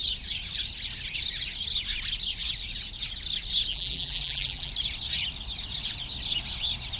Berlin, Schinkestr., Spielplatz - playground ambience /w sparrows
many sparrows (Hausspatzen) in a bush at playground Schinkestrasse
(Sony PCM D50, AOM5024)